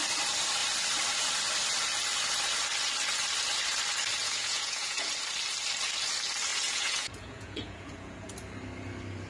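Marinated chicken pieces sizzling in hot mustard oil in a kadai as they are lightly fried and stirred with a spatula. The sizzle cuts off suddenly about six and a half seconds in, leaving a faint low hum and a single click.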